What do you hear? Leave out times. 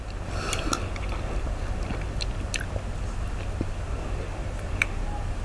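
Close-up eating sounds of two people biting into and chewing frozen milk popsicles: scattered sharp little crunches and mouth clicks at irregular moments. A steady low hum runs underneath.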